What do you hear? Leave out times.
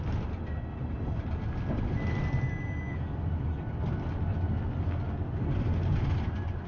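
City bus engine and drivetrain running while driving, heard from inside the cabin: a steady low drone under road noise.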